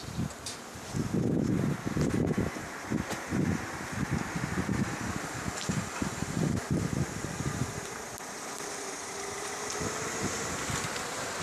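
Wind buffeting the microphone outdoors: irregular low rumbling gusts, loudest about one to two seconds in. Two sharp clicks come about eight seconds in.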